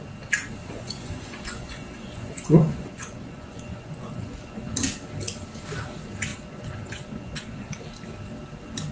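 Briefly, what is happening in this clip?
A person quietly chewing a mouthful of soft bread bun.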